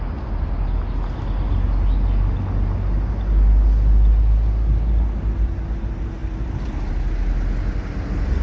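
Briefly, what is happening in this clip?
City street traffic: a steady low rumble of road traffic.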